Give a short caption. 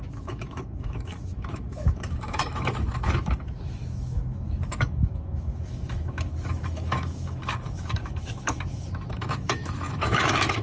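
Pittsburgh hydraulic floor jack being worked under a car to raise it: a run of metal clicks and creaks.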